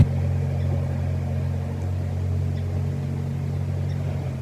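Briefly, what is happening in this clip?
Low, steady engine hum made of several pitched tones.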